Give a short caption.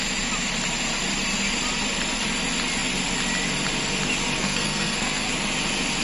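Steady outdoor ambience over rice paddies: an even hiss with a low steady hum underneath and faint short chirps.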